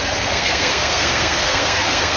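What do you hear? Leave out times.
Steady outdoor background noise: an even hiss with an uneven low rumble beneath it and no distinct event.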